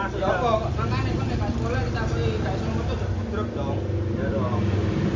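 A motor vehicle engine running steadily in the street, a low hum under people talking.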